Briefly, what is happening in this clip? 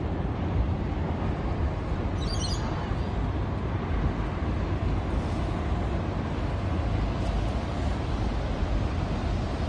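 Steady outdoor rumble of traffic and wind on the microphone, with no distinct events.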